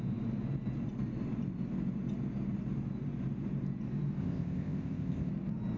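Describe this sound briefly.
Steady car engine drone and tyre noise, heard from inside the cabin while driving along a wet road.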